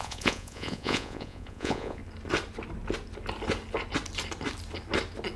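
A person chewing food with crunchy bites, about two crisp crunches a second.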